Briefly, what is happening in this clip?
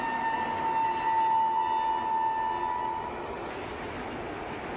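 Electric locomotive horn of an Indian passenger train: a few faint short notes as the train approaches.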